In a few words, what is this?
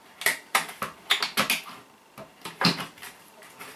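light fitting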